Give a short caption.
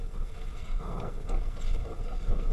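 Enduro motorcycle on a forest trail, heard through a wind-buffeted rider's camera: a steady low wind rumble over the bike running, with scattered knocks and clatter from the rough ground.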